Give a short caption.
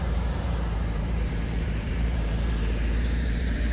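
Motor traffic passing close by on a two-lane road.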